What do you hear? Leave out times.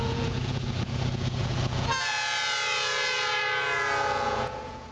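Locomotive air horn sounding a multi-note chord.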